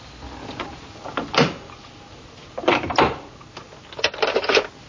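A door's lock and latch being worked. There are a few sharp clicks and knocks about one and a half seconds in and again around three seconds in, then a quick rattle of clicks near the end.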